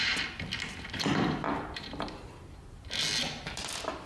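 A few light clicks and knocks with some rustling as a knob and washer are unscrewed and handled at the end of a wooden easel's swing arm, with a short lull in the middle.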